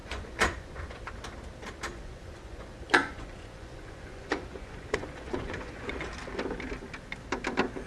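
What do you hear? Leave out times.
Wheelchair rolling out through a doorway, over the threshold and onto a concrete walk: irregular knocks and clicks over a low rumble.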